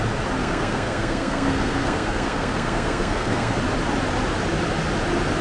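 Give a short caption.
Water rushing steadily through a cave from an underground stream and waterfall, a constant even roar of noise.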